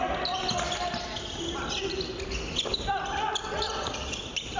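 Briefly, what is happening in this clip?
Basketball practice game in a large gymnasium: players' voices calling out, mixed with a basketball bouncing on the wooden court and short sharp knocks, all echoing through the hall.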